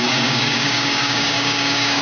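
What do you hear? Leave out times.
Small cordless screwdriver motor running steadily, driving a drill bit into a plastic container lid.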